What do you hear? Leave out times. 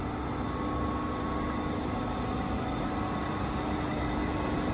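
Centerless grinder and its motor-driven long-bar roller feeder running: a steady mechanical hum with faint whining tones.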